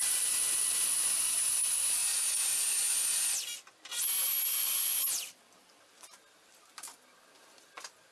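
Cordless drill running at speed, boring a hole through a thin metal bar held in a vise, with a steady high whine. It runs for about three and a half seconds, stops, then runs again briefly for about a second, followed by a few faint clicks and knocks.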